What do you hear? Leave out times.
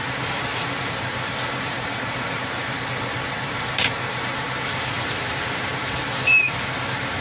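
Steady fan hiss from a homemade BGA rework station.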